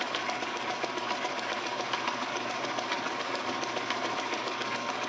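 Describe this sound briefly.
Metal lathe running steadily, its chuck spinning while the tool cuts the workpiece to clean it up, with a steady whine over the machine noise.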